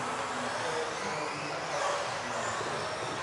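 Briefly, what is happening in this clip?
Several radio-controlled off-road racing cars lapping an indoor track together: a steady whir of small motors and tyres with faint whines that rise and fall as they speed up and slow down, echoing in a large hall.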